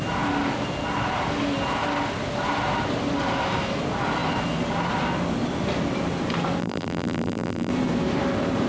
Soundscapes > Urban
Splott - Metal Clanging Distant Shouting Reversing Insects Traffic - Splott Beach Costal Path
Recorded on a Zoom H4N.
fieldrecording, splott, wales